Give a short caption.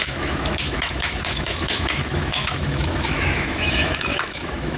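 Thin layers of roasted multani mitti (fuller's earth clay) crack and snap off as a metal tool pries them apart, giving a long run of sharp little clicks and cracks, many in quick clusters.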